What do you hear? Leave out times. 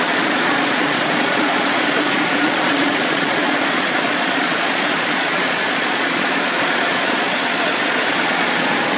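Rubber knitted-hose production line running steadily: the hiss of water spraying from the cooling tank's nozzles over a machine hum with a faint steady tone. The sound eases slightly as the water spray falls behind.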